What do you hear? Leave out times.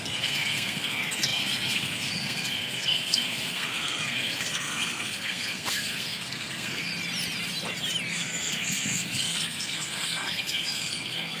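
A large flock of red-winged blackbirds calling together from the treetops: a dense, unbroken chorus of overlapping squeaky, chattering calls.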